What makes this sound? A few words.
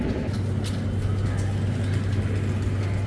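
engine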